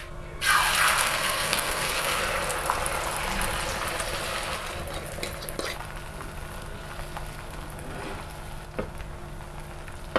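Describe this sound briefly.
Beaten egg sizzling on a hot oiled tawa as an omelette fries.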